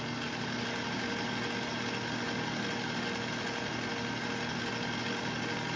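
Electric stand mixer running steadily at medium speed, its whisk beating egg whites and sugar into meringue in a stainless steel bowl.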